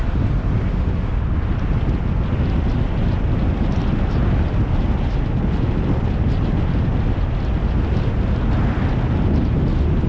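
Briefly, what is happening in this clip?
Steady wind and road noise from a moving car, with wind buffeting the camera's microphone into a deep, constant rumble.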